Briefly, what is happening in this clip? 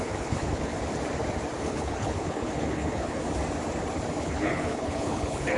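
Steady low rumble of wind buffeting the microphone over general harbour noise.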